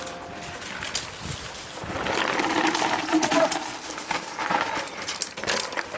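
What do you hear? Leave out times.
Mountain bike riding down a dry dirt trail: irregular crunching of tyres over earth, twigs and loose stones, with clinking rattles from the bike.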